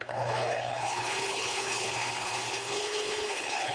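Sliding compound miter saw starting up with a sharp onset, then running steadily as its blade is lowered through a wooden board to cut it to length.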